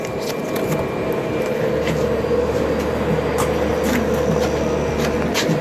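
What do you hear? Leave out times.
Scattered clicks and short rustles of hands pulling foam packing strips off a 3D printer's frame, over a steady hum.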